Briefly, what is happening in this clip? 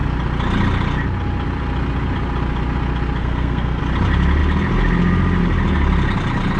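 Peterbilt semi truck's diesel engine running, its revs rising and falling several times as the truck tries to pull out of packed snow.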